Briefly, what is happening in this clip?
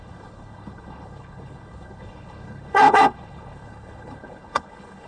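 A horn tooting.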